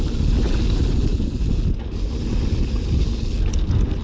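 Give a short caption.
Wind buffeting the microphone during a fast mountain-bike descent, a steady low rumble. It is mixed with tyre roar from the Schwalbe Nobby Nic tyres on a dirt trail and light clicks and rattles from the 2019 Fezzari Signal Peak bike.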